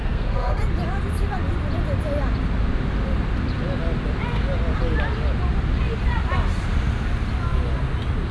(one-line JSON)
{"title": "信義公園, Banqiao Dist., New Taipei City - walking in the Park", "date": "2017-04-30 16:39:00", "description": "walking in the Park, Traffic sound, Child, sound of the birds", "latitude": "25.00", "longitude": "121.46", "altitude": "22", "timezone": "Asia/Taipei"}